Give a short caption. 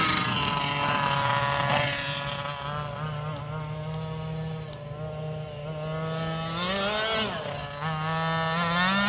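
Two-stroke petrol engine of a 1/5-scale Rovan Losi 5ive-T-style RC truck, dropping back to idle between repeated bursts of throttle that send its pitch up and down.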